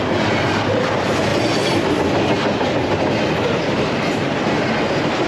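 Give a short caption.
Double-stack container freight cars rolling past at close range: a steady rumble of steel wheels on the rails, with repeated clicks as the wheels cross rail joints.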